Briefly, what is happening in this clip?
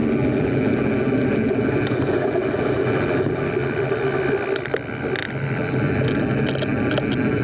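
Mountain bike rolling fast over grass and a dirt trail, heard from a camera on the bike: a steady rush of wind on the microphone and knobbly tyres that grows louder as the bike picks up speed, broken by sharp clicks and knocks as it goes over bumps.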